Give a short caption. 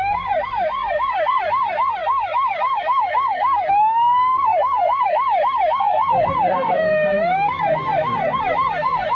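Vehicle siren on a demining team's truck, sounded as a warning ahead of a controlled detonation of ordnance. It wails up.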